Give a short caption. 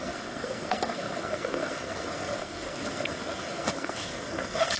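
Shallow creek water flowing steadily over stones.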